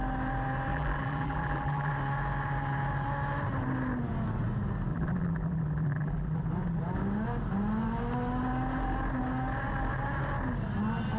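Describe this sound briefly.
Dirt-track race car engine heard from inside the cockpit under racing load.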